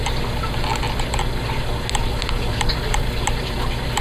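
Scattered light clicks and ticks, a few a second and thickest in the middle, over a steady low hum.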